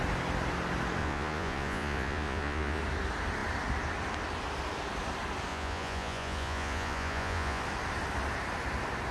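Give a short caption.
Steady city traffic noise from cars on a wet multi-lane road.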